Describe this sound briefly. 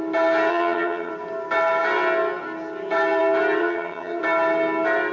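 Church bells ringing for a funeral.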